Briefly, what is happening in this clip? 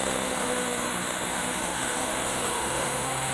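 Mahindra 575 DI tractor's four-cylinder diesel engine running steadily under load as it hauls a fully loaded soil trolley.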